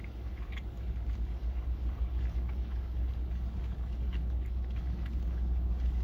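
Low, steady rumble of an idling car heard from inside the cabin, with a few faint chewing clicks over it.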